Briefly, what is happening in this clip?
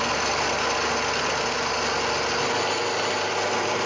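Milling machine spindle running as a multi-flute carbide end mill cuts into an aluminium block, a steady machining sound of the cutter chewing out a corner.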